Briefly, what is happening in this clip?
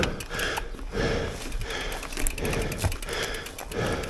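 Mountain bike rolling over a dirt forest trail, its rear freehub ratcheting with fast fine clicks while it coasts, with the rider's hard breathing repeating steadily.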